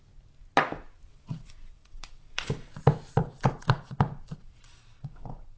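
Clear acrylic stamp block with a photopolymer stamp being tapped onto a black ink pad and pressed down onto cardstock on the desk: a run of irregular light taps and knocks, most closely spaced around the middle.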